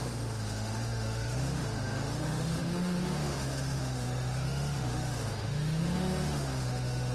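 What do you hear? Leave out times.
Echo SRM-3610T brushcutter engine running under load as its line head cuts tall grass, the pitch rising and falling with the throttle.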